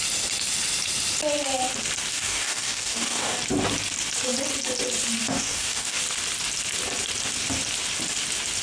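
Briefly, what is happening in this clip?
Fresh anchovies pan-frying in oil, a steady high sizzle with scattered pops and clicks as more fish are laid into the hot pan.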